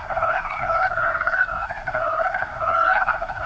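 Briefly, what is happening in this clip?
Dense chorus of mountain brown frogs (Rana ornativentris) calling, short croaking calls overlapping one another without a break.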